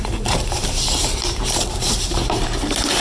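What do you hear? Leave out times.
Plastic shrink wrap being crinkled and torn off a board game box by hand, irregular crackling with a few louder rips.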